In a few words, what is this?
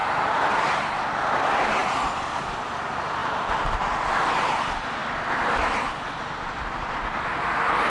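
road traffic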